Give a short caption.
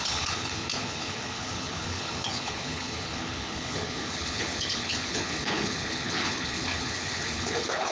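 Chicken pieces going into a pan of sizzling curry sauce, with a few sharp clinks of the bowl and spoon against the pan.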